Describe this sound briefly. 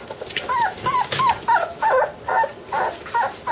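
Bernese Mountain Dog puppies whimpering.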